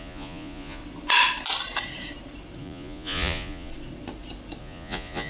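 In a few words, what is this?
spoon and plate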